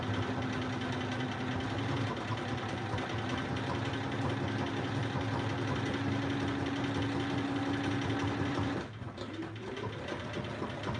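Sewing machine stitching steadily at speed while free-motion quilting through the layers of a quilt. About nine seconds in it slows sharply, runs on more slowly, and winds down near the end.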